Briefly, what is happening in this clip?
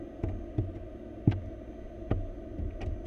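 Irregular low thumps and knocks of barn owl nestlings stepping and pouncing on the floor of a wooden nest box, over a steady low hum.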